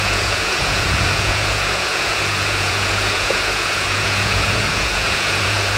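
Cooking oil sizzling steadily under slices of king oyster mushroom searing in a non-stick pan, with a low hum that comes and goes underneath.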